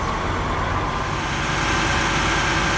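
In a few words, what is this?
fire truck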